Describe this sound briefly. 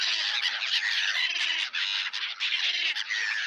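A flock of black-headed gulls squawking continuously over one another while they crowd in for bread.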